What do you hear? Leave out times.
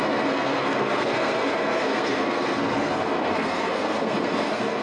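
Izuhakone Railway Sunzu Line electric train running steadily, heard from inside its cab: continuous noise of the wheels on the rails and the car body in motion.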